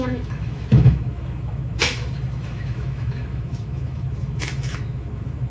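Tableware and a drink tumbler handled on a table: a dull knock about half a second in, then a few sharp clicks, over a steady low hum.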